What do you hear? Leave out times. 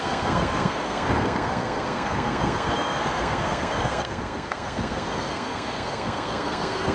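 Jet airliner engines running.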